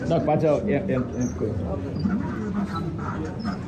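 Several people's voices talking in a crowded room, with one loud, high exclamation or cry about half a second in.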